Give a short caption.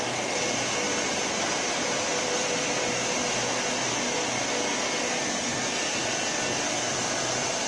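Steady whirring, hissing machine noise of glass-processing machinery running, with a faint steady whine and a low pulsing hum under it.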